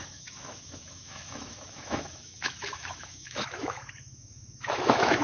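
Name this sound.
footsteps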